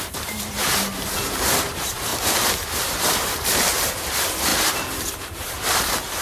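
Pop-up privacy tent's fabric rustling and swishing in irregular bursts as it is twisted and folded down into a flat round coil.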